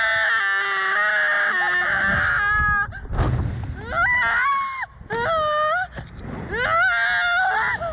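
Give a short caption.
Two women screaming on a Slingshot reverse-bungee ride.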